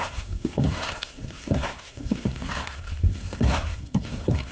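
Shredded dried pollack coated in sticky gochujang seasoning being mixed by hand in a bowl: irregular squishing and crackling with scattered knocks.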